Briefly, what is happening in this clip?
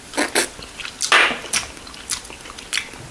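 Close-up sounds of a person eating beef seaweed soup with rice and noodles: wet chewing, small spoon clicks, and several loud slurps.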